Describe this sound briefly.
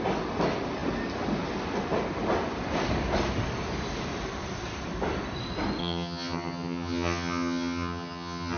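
R62A subway train pulling into the station.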